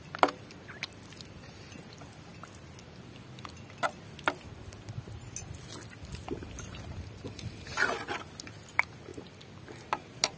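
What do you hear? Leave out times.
A masher and spoon working a thick eggplant mash in an aluminium pot: sparse soft squelches, taps and scrapes against the pot.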